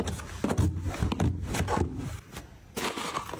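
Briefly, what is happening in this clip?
Plastic wrappers and snack packets crinkling and rustling as they are handled and packed into plastic storage bins, with many irregular clicks and taps, and a few short quiet gaps.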